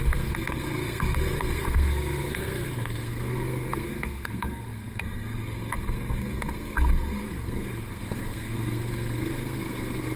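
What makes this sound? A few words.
ATV engine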